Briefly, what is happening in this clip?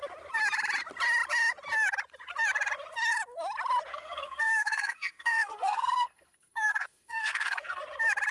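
Turkey toms gobbling over and over.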